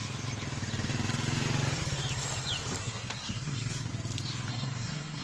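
A motor engine running steadily, louder about a second in, over the wet squish and slosh of hands working sand-cement paste in a puddle of water. There are a few short bird chirps.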